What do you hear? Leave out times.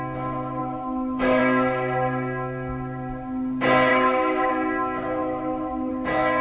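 Abbey church bell 'Hl. Benedikt', a single large bell tuned to c1, 2100 kg, cast by Karl Hamm in 1950, swinging and ringing.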